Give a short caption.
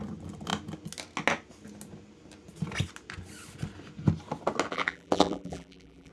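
Hand assembly of 3D-printed plastic saw parts: a screwdriver turning screws into the printed plastic, with the parts clicking, scraping and knocking as they are handled and set down. The clicks come irregularly.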